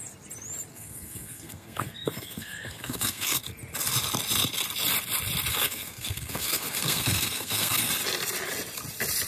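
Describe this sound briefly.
Packaging being opened by hand: rustling, crinkling and tearing, with many small clicks and knocks at an uneven pace.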